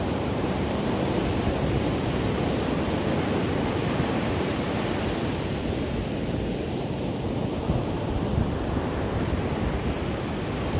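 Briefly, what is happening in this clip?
Ocean surf rolling in and breaking on the shore in a steady, continuous wash, with wind on the microphone.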